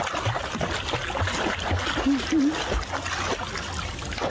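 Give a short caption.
Sea water splashing and sloshing close to the microphone as a swimmer kicks her feet at the surface.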